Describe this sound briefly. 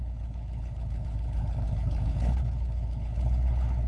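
Lifted monster truck's engine running, rising and falling in speed as it is revved.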